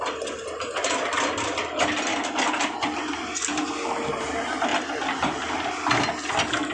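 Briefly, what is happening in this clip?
Tata Hitachi EX200 excavator at work: engine and hydraulics running with a whine that comes and goes, over irregular knocks and clatter as the bucket digs through soil and stones.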